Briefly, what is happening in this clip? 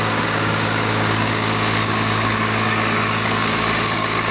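Massey Ferguson tractor's diesel engine running steadily while hauling a loaded double trolley.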